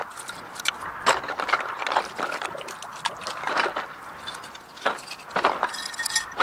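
Glass bottles clinking against one another and water splashing and sloshing as bottles are lifted out of a tub of soapy water and dunked in a bucket of rinse water. The knocks and splashes come irregularly throughout.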